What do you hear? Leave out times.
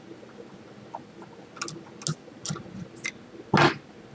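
Scattered clicks and light knocks of small parts and tools being handled while an AMB spindle's thumb switch is taken apart on a plywood bench top.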